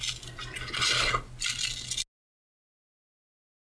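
Scissors cutting through parchment paper covered with painter's tape: faint snips in two short bouts. The sound cuts off to dead silence a little past halfway.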